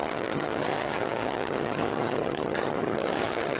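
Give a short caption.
New Year fireworks and firecrackers going off all over a town, heard from high above: a steady, dense mass of many overlapping bangs and pops with no break.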